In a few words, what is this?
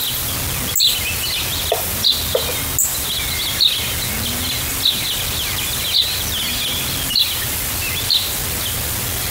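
cardinal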